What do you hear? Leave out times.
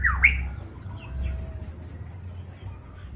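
Pitohui (cucak emas papua) calling from its cage in rapid runs of short, loud, squawky notes.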